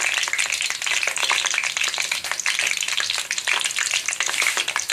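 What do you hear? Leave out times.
Eggplant slices frying in hot oil.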